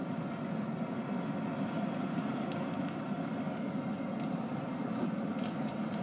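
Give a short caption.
Large oysters in the shell grilling on a perforated metal plate over charcoal: a steady low hissing noise of the fire and cooking shells.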